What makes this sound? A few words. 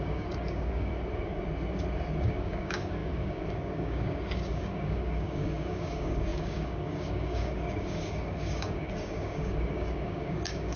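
dry leaves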